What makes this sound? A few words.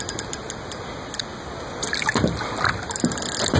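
fish splashing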